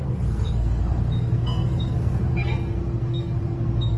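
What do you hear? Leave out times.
Volvo B9TL double-decker bus heard from inside: its six-cylinder diesel engine running under way, with road noise.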